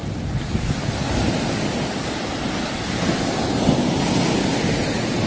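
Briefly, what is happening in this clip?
Sea waves breaking and washing up onto a sandy, pebbly shore and against rocks, a steady rushing surf, with wind buffeting the microphone.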